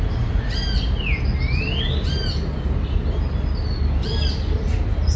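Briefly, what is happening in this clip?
Birds calling.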